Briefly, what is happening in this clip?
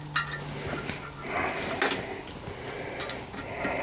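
Small metallic clicks and light scraping of a hand-held helicoil insertion tool as a thread insert is wound into a tapped hole in an engine casting.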